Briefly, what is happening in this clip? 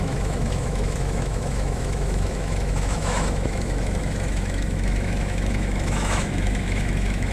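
Tractor engine running steadily at constant speed while working a feed mixer wagon.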